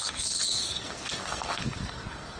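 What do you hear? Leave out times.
A small songbird singing high, trilling phrases.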